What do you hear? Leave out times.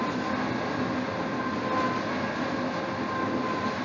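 Rowing machine's flywheel whirring steadily under continuous rowing, a constant whir with a faint steady hum in it.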